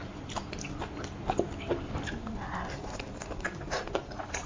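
Mouth sounds of eating ripe durian flesh: irregular smacks and clicks of biting and chewing the soft pulp.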